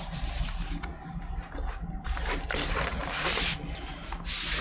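A cardboard vinyl album jacket and paper inner sleeve being handled: paper rustling and sliding in several bursts, with one sharp click about midway.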